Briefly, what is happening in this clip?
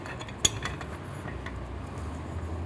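Metal clinking and clicking from an exhaust header pipe's flange and nuts being worked onto the cylinder-head studs by hand.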